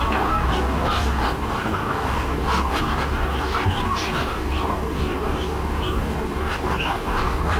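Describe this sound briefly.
Newly hatched chicks peeping in an egg incubator, many short high cheeps scattered throughout, over a steady low hum.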